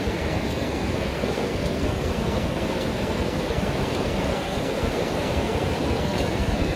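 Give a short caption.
Ocean surf breaking and washing up a sandy beach: a steady rush of waves.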